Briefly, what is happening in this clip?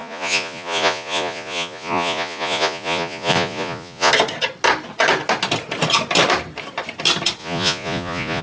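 A Torx T15 screwdriver undoing the screws of a desktop PC's CPU cooler and the metal heatsink being worked loose, with irregular clicks and metallic rattles.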